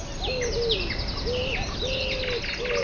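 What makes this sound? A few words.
cuckoo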